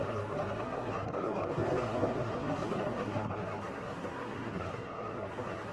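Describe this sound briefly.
A wooden-bodied Bradfield electric motor car of the old Sydney suburban trains running along the line. It makes steady running noise with a constant whine, and a few sharp clicks from the wheels.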